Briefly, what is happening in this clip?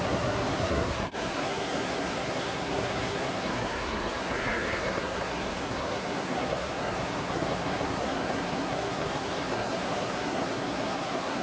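Surf breaking onto a beach: a steady wash of whitewater and waves, broken by three momentary dropouts.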